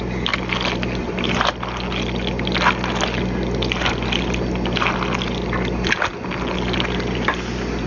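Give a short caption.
Mayonnaise-dressed macaroni salad being stirred in a bowl with a utensil: irregular wet mixing swishes and light scrapes, over a steady low hum.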